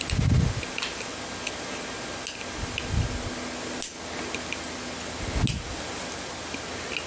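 Side cutters clipping off thick diode leads on a kit circuit board: about eight sharp snaps at irregular intervals, the loudest about three and a half seconds in, with a few dull low thumps mixed in.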